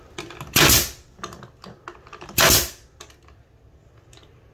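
18-gauge brad nailer firing twice, about two seconds apart, each shot a sharp crack as it drives a fine finishing brad through quarter-round molding.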